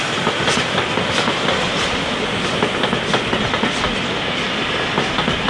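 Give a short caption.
Steam-hauled passenger train's coaches rolling past, their wheels clicking irregularly over the rail joints, the sound fading steadily as the train draws away.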